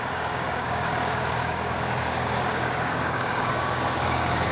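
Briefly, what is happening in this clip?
Heavy diesel truck engines running at low speed past the listener, a steady low engine note.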